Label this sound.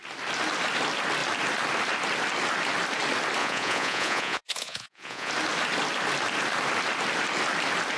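applause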